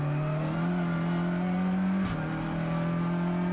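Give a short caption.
Rally car engine heard from inside the cabin at full stage pace, its pitch stepping up and down again and again as the driver shifts gears.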